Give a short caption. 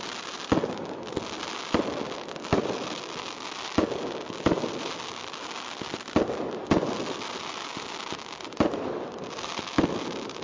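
Pyrotechnic fireworks display.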